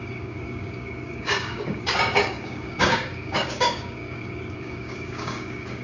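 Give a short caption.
Steady hum of running reef aquarium equipment.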